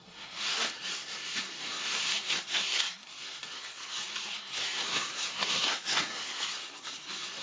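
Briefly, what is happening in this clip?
Aerosol brake cleaner hissing in bursts as it is sprayed on the fuel injectors to clean them.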